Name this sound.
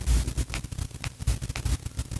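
phone button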